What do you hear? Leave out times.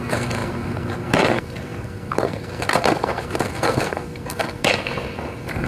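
Softball fielding drill.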